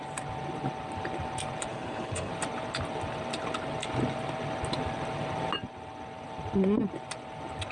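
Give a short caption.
Eating sounds: scattered sharp clicks and crunches as green mango slices are picked from ceramic bowls and chewed, over a steady faint hum.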